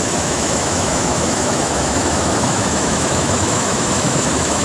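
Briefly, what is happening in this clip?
Fast mountain river rushing and splashing over boulders and stones: a steady, even rush of whitewater.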